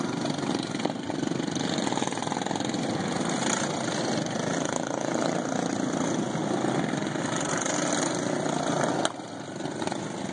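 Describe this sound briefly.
Several racing lawn mowers running around the track together, their factory-stock single-cylinder engines making a steady, continuous din.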